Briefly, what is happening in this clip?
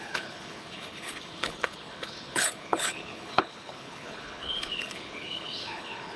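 Knife tapping and scraping on a wooden chopping board as large chilies are slit and their seeds cut out.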